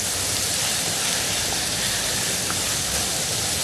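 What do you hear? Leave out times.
Ginger and green chilli paste sizzling in hot oil in a pan.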